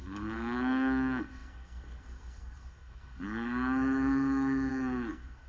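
Hereford cattle mooing: two long moos a couple of seconds apart, the second one longer. Each rises in pitch at the start, holds steady and drops away at the end.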